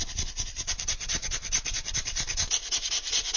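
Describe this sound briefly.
Sanding and rubbing on a part, in several stretches with short pauses between.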